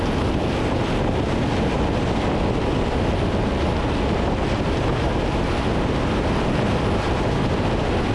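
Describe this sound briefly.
Steady wind rush on the microphone over the even engine and road noise of a Triumph Tiger 1200 motorcycle cruising at motorway speed.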